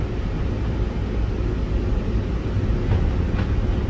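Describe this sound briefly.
Resort tram car running along its track, heard from inside the car: a steady low rumble of the car in motion.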